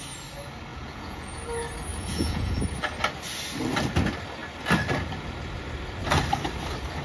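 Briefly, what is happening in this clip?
Autocar ACX garbage truck's diesel engine approaching and idling, with a series of sharp air-brake hisses and clanks as it stops at the curb.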